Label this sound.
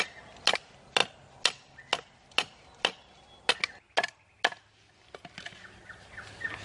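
wood chopping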